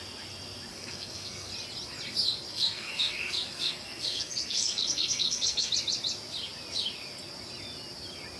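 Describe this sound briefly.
Woodland ambience: a steady, high insect drone underneath, with birds calling in several bouts of quick repeated chirps.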